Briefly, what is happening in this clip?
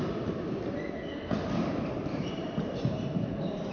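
Badminton play in a large hall.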